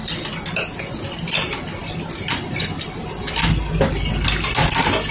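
Irregular light clicks and taps of wooden chopsticks against each other and on a plate, with a louder cluster of clicks near the end.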